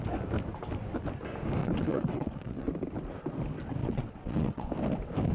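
Irregular footsteps on a bare concrete floor, loudest about one and a half seconds in and again about five seconds in.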